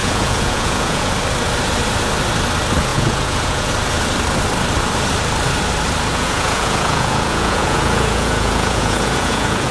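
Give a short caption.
Eurocopter EC135 twin-turbine rescue helicopter running on the ground with its main rotor turning, building power for take-off. A steady, loud turbine and rotor noise.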